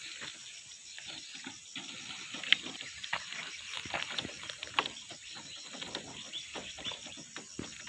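Irregular light rustling and clicking as a wire-mesh fish trap is handled and set down and feet move over dry palm fronds and gravelly soil, with a faint steady high pulsing in the background.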